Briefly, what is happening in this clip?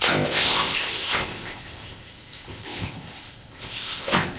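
Oven door of a gas range opened and a foil-lined metal baking sheet slid onto the oven rack: a few separate scrapes and metallic rattles.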